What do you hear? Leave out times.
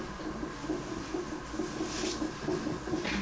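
Fetal heart monitor at the labour bed, its loudspeaker giving out the baby's heartbeat as a quick, even pulse, with a few light clicks of handling.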